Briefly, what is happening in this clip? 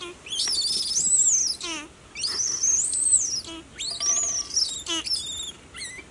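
Loud, high-pitched chirping calls, each a short note that rises and falls, coming in quick runs of several with brief pauses between runs.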